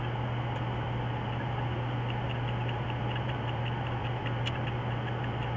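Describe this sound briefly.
Steady low hum with a hiss.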